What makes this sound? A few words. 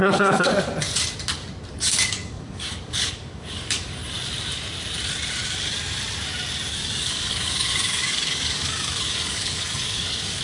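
robot motor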